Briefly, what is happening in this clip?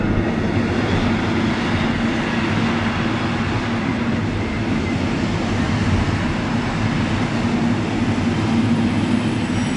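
MÁV/GYSEV class V43 'Szili' electric locomotive bringing a passenger train into a station.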